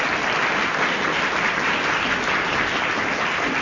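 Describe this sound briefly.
Applause from the audience and the chorus members on stage.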